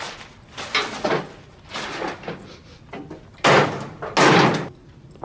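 A crumpled paper bag rustling and a metal school locker door being handled, in a run of short noises. The two loudest come about three and a half and four seconds in.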